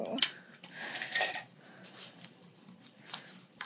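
Metal scissors being picked up and handled, clinking. There is a sharp click about half a second in, a brief metallic ring a second later, and a couple of soft clicks near the end.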